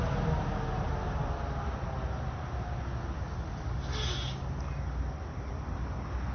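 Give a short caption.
Crickets and other insects chirping in a steady evening chorus over a low rumble.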